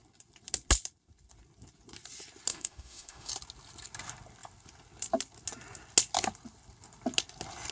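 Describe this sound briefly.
Wood campfire crackling, with sharp irregular pops and snaps.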